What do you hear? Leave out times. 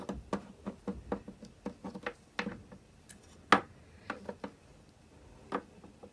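Small toy pieces being handled and set down: irregular light clicks and taps.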